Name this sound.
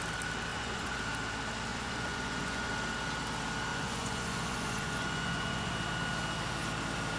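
tractor engine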